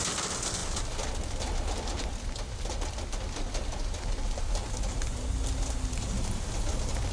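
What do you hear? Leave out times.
Rainstorm noise: a steady hiss of heavy rain and running runoff over a deep low rumble.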